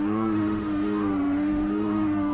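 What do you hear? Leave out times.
Honda CRF250RX dirt bike's single-cylinder four-stroke engine pulling hard up a steep sandy hill climb, its pitch rising and falling with the throttle.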